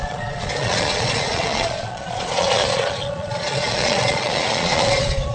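Manual reel push mower running over grass, its spinning blades whirring and cutting in repeated surges as it is pushed along.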